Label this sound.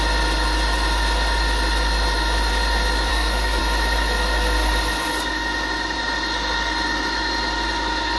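milling machine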